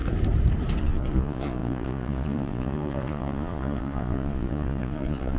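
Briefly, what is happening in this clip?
Night street ambience on foot: indistinct voices of passers-by over a steady low rumble, with light footsteps on paving.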